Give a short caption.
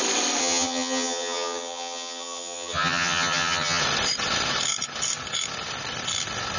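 Bench grinder running steadily while a small steel part is pressed against the spinning wheel and ground, the pitch of the contact wavering.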